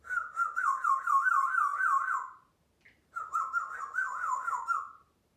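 African grey parrot giving two long warbling whistles, each about two seconds, the pitch wavering quickly up and down about four times a second.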